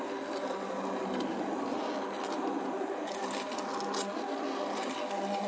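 Electric hand blender running steadily with a constant motor hum, its blade churning a pot of frothy liquid soap.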